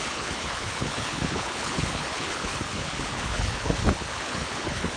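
Water rushing and churning in the wake of a sailing catamaran's hull under sail, with gusts of wind buffeting the microphone.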